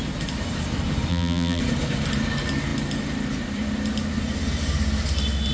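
Steady low rumble of background noise, with scattered faint clicks.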